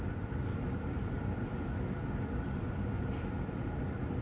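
Steady rumble inside an electric multiple-unit commuter train car running at speed, with a faint steady whine above it.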